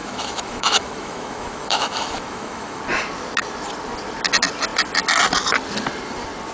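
Handling noise: scattered sharp clicks and light knocks, thickest in a quick run about four to five and a half seconds in.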